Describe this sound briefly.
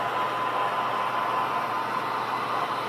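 Sound-equipped HO-scale model diesel locomotives, Santa Fe EMD road switchers, playing a diesel engine sound through their small on-board speakers.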